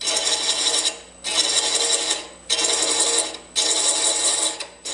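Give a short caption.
Hand thread chaser cutting a thread into a male wooden tenon spinning on a lathe at about 330 rpm.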